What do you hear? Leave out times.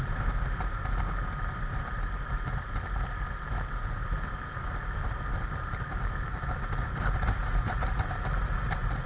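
Motorcycle engine running steadily at low road speed, heard from a camera mounted on the bike, with a deep rumble of wind and road noise underneath.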